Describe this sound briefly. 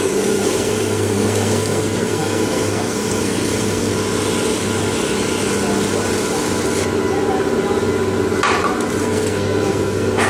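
Electric potter's wheel running with a steady motor hum while wet stoneware clay is trimmed and rubbed away from the base of a spinning pot.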